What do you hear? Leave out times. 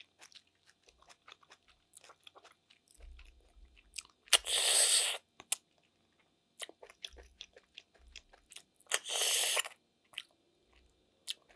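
A person eating snails in coconut milk: five loud, short slurps as the snail meat is sucked out of the shells, with soft chewing and small clicks in between.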